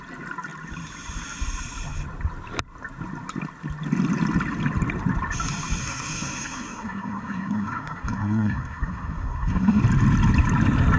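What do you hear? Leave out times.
Scuba diver breathing through a regulator underwater.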